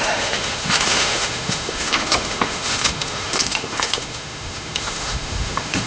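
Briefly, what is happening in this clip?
Scattered metallic clicks and clinks of hand tools on a disc brake caliper as its Allen-head caliper bolts are worked out.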